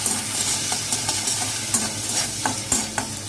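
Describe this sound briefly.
Chopped onion frying in butter in a steel kadai, sizzling steadily, while a slotted steel spatula stirs it with repeated short scrapes against the pan.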